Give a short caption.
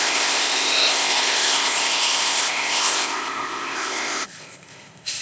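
Electric power tool running steadily with a whine.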